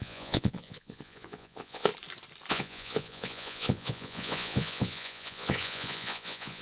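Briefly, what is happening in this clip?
Bubble wrap and packing material rustling and crinkling as a cardboard box is unpacked by hand, with many irregular small clicks and crackles.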